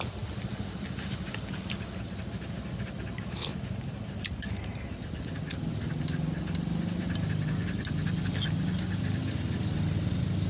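Scattered light clicks of a metal spoon against a ceramic soup bowl while someone eats, over a steady low hum.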